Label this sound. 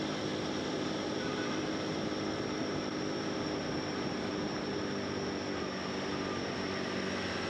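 motorbike traffic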